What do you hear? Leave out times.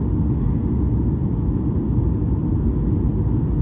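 Cabin noise inside an Airbus A220-300 in flight, heard from a window seat by the wing: a steady rush of airflow and engine noise from its Pratt & Whitney PW1500G geared turbofans, with a low rumble and a steady hum. There are a few faint clicks.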